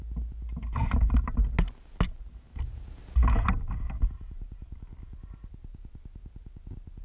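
Handling noise from a handheld camera being moved: rubbing and knocking in two bursts, with two sharp clicks in between, over a low rumble on the microphone.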